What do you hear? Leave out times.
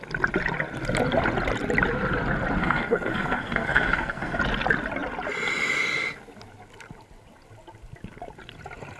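Scuba diver breathing through a regulator underwater, heard through the camera housing.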